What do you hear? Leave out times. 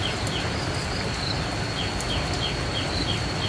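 Insects calling in a steady high drone.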